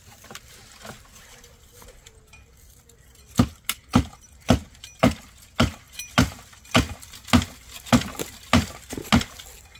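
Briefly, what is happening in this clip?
Wood being struck with a hand tool.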